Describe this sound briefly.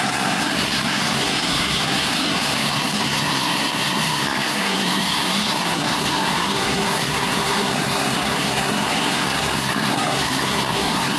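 Eurocopter AS350 B3 helicopter running on the ground, its single turbine engine and turning main rotor holding a steady whine and rotor noise without change.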